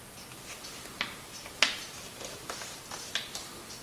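Sheet of paper being folded and creased by hand on a wooden tabletop: faint rustles and a few sharp crackling ticks, the loudest about two seconds in.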